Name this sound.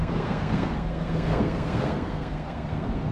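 ocean waves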